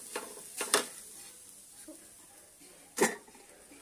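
A wooden spatula knocks and scrapes on a hot dosa tawa as a cooked dosa is lifted off it onto a steel plate, with a few sharp clatters, the loudest about three seconds in. A light sizzle comes from the pan underneath.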